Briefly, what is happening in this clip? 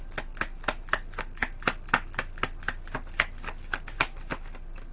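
A deck of tarot cards being shuffled by hand.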